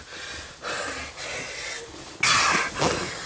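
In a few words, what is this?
breathing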